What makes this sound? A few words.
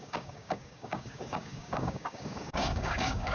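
hammer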